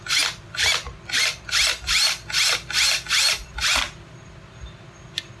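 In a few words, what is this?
cordless drill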